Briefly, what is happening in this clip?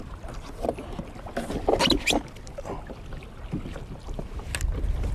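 Water slapping and sloshing against a kayak hull in choppy water, broken by a few short sharp sounds.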